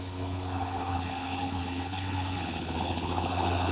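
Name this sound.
dirt bike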